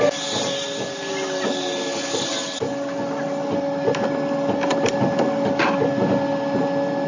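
Woodworking shop machinery running with a steady hum, with a high hiss for about two and a half seconds near the start. Scattered light knocks and clicks of cabinet parts being handled sound over it.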